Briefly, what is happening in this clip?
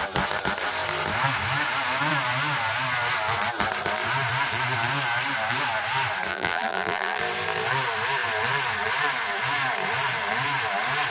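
Homemade engine-driven power saw running under load, cutting ulin (Borneo ironwood) into beams. The engine runs continuously, its pitch wavering up and down as the cut loads it.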